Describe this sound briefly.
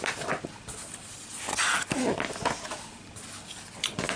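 Paper pages of a LEGO instruction booklet being turned.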